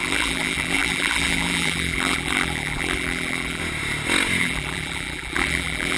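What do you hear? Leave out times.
Polaris Predator 500 quad's single-cylinder four-stroke engine revving under way.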